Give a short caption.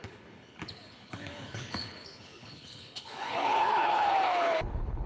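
A basketball dribbled on a hardwood gym floor, sharp bounces amid the chatter and calls of players and onlookers echoing in a large gym.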